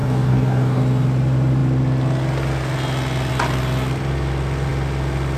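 Case CX17C mini-excavator's diesel engine running steadily under load as the boom lifts a bucket of dirt out of the trench. A single sharp knock sounds about three seconds in.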